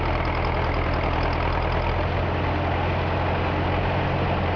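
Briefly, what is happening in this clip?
T-40 tractor's air-cooled diesel engine running steadily.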